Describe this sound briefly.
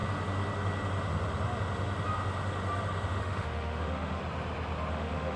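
Caterpillar 966F wheel loader's six-cylinder diesel engine running steadily under load as it pushes against a marble-laden truck stuck in mud.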